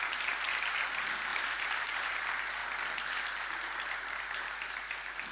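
Audience applauding, swelling quickly at the start and tapering off toward the end.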